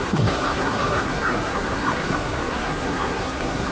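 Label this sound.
geese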